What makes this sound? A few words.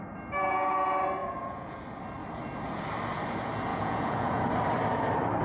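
train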